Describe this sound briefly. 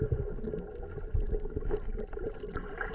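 Muffled underwater sound of bubbles and gurgling water around a submerged camera as snorkelers swim.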